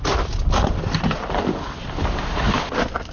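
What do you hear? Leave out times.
Footsteps crunching on gravel and a fabric boat cover rustling as it is pulled back, with wind buffeting the microphone.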